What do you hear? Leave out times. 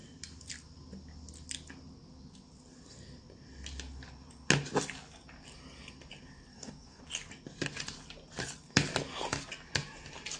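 Close-up chewing and biting of breaded chicken cutlet and rice, with wet mouth sounds. Scattered sharp clicks and scrapes come from the metal fork against the plastic food tub.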